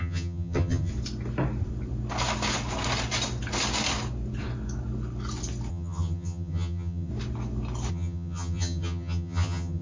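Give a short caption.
A person eating fast food close to the microphone: chewing and biting.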